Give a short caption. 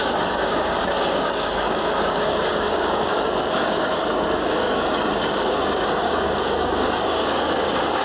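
Helicopter flying low.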